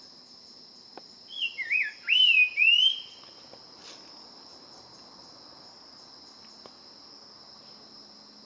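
Nava's Wren singing one short phrase of loud, clear whistled notes that slide down and waver, about a second in. A steady high insect buzz runs underneath.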